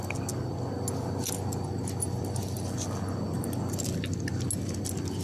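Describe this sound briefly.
Metal dog collar tags jingling in scattered light clinks as a small dog shifts and rolls on the ground, over a faint steady low background hum.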